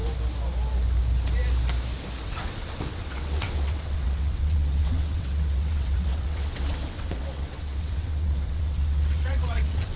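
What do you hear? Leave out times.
Sportfishing boat's engine running with a steady low rumble, wind buffeting the microphone and water rushing past the hull, with faint shouts from the crew.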